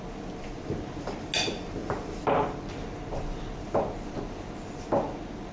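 A few sharp clinks and knocks of utensils at the table, the loudest two about one and a half and two and a half seconds in and two softer ones later. They come from a spoon on a plate and a wooden rolling pin on a wooden pastry board while dough is rolled and filled.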